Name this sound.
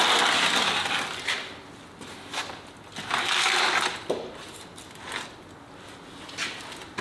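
baking tray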